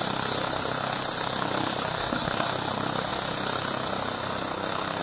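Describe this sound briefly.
Helicopter's turbine engines and rotors running steadily at close range, a continuous whine and whoosh of the main rotor and ducted fenestron tail rotor.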